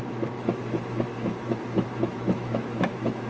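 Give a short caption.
Vintage KitchenAid direct-drive top-load washer agitating a sudsy load: a steady motor hum under the quick, even swish and slosh of the finned agitator reversing back and forth, with a few faint clicks.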